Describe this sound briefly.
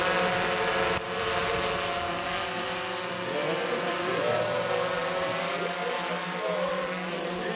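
Quadcopter drone hovering and manoeuvring overhead, its propellers giving a steady buzzing whine whose pitch wavers as the motors speed up and slow down.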